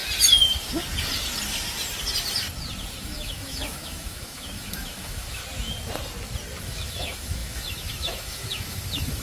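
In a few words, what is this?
bird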